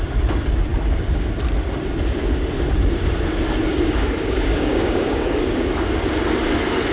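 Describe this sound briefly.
LMS Princess Coronation class steam locomotive hauling a train of coaches past at speed.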